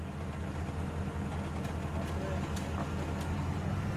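Vehicle engine running steadily, a low even drone, with a few sharp clicks in the second half.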